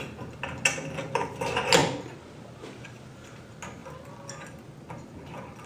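Glass light shade and the metal spring clamp of a ceiling fan light kit clicking and clinking as the shade is worked out of its holder. There are several sharp clicks in the first two seconds, then fainter scattered taps.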